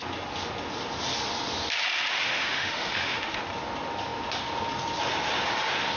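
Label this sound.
plastic sheet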